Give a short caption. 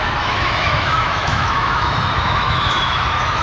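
Volleyball tournament hall din: a steady wash of many voices, with balls being struck and bouncing on hard courts in a large, echoing hall.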